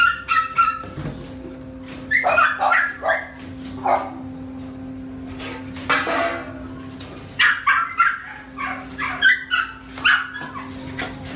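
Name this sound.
dogs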